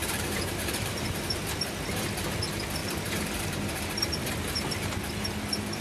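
Land Rover's engine running steadily at low speed, heard from inside the cab as it drives along a rough dirt track.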